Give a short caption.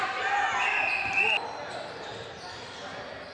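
A basketball bouncing on a hardwood gym floor as it is dribbled, under voices calling out, all echoing in a large gym.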